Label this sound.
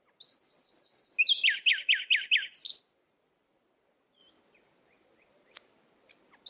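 bird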